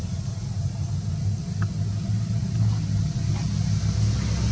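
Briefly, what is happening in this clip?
A low, steady rumble that slowly grows louder, with a steady high hiss over it and a few faint clicks.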